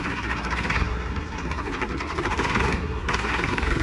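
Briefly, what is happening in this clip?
Sonalika 740 tractor's diesel engine running at low speed while the tractor is driven.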